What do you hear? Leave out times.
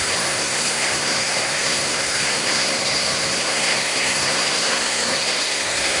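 Angle grinder with a thin cutoff wheel cutting a groove into cast iron: a steady motor whine with a hiss of abrasive cutting, the pitch sagging briefly a few times as the wheel bites. The crack in the cast iron vise body is being opened into a slot so that bronze braze can flow down into it.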